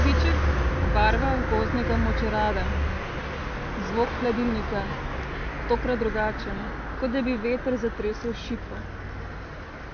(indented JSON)
{
  "title": "cankarjeva cesta, ljubljana - street reading-fragment 2",
  "date": "2013-06-07 19:06:00",
  "description": "this sonorous fragment is part of Sitting by the window, on a white chair. Karl Liebknecht Straße 11, Berlin, collection of 18 \"on site\" textual fragments ... Ljubljana variation\nSecret listening to Eurydice 10, as part of Public reading 10",
  "latitude": "46.05",
  "longitude": "14.50",
  "altitude": "310",
  "timezone": "Europe/Ljubljana"
}